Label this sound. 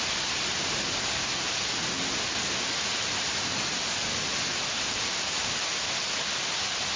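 rain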